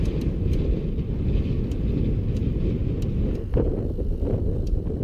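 Heavy wind rush buffeting the microphone of a bicycle coasting fast downhill, a steady low rumble with a few faint light ticks.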